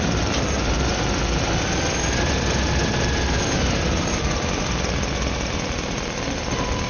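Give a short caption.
Small electric motors of a remote-control toy crane whining as it moves. The pitch rises and falls with each run, several times over.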